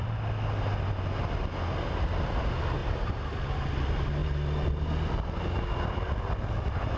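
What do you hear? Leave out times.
Motorcycle engine running under way, heard from the bike itself, with wind rushing over the microphone. The engine note falls and climbs again a couple of times as the rider eases off and accelerates through the bends.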